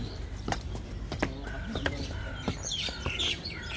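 Small birds in the trees chirping, with short high chirps and a few brief whistled notes; sharp ticks come at intervals of under a second.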